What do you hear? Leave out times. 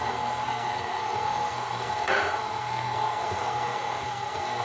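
KitchenAid Classic stand mixer running steadily, its flat beater working a thick cookie dough as flour is added: a constant motor whine over a low hum.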